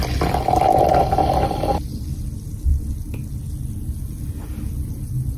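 A canned drink poured into a glass: a steady stream that stops suddenly about two seconds in, followed by a faint hiss with a couple of light ticks.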